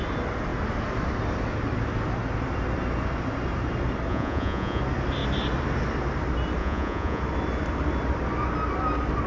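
Boeing 787-8's twin turbofan jet engines at takeoff power: a steady, loud, deep rumble as the airliner rolls down the runway and lifts off.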